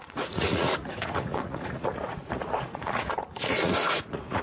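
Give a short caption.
Close-miked eating of thick glass noodles.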